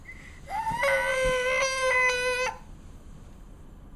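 A drowsy toddler crying out once, about two seconds long: it rises at the start, then holds a steady pitch before stopping. It is a fussing cry at being roused from sleep.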